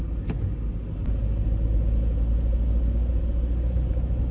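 Road noise of a car driving on a wet road, heard from inside the cabin: a steady low rumble that grows a little louder about a second in, with a couple of light clicks early on.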